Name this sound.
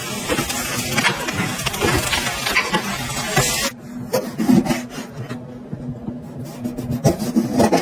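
frying eggs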